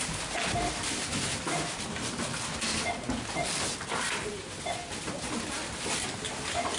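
Supermarket checkout sounds: items knocking and clattering at the counter every second or so, with short, faint scanner beeps and a busy store background.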